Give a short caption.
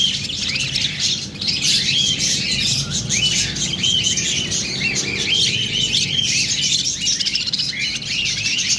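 A flock of budgerigars chirping and chattering without a break, many short high calls overlapping.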